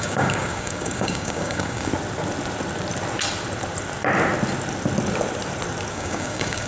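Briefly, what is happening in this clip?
Knife slicing mozzarella on a wooden cutting board: a few scattered light taps of the blade on the board.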